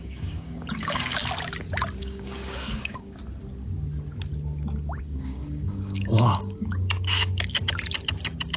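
Hands sloshing and scooping through shallow muddy water, splashing, then a quick run of drips and small splashes near the end as water runs off cupped hands.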